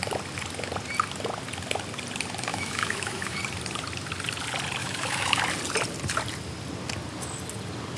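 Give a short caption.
Water trickling and splashing around a kayak on a slow river.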